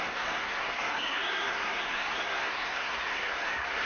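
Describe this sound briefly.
Audience applause, steady and dense.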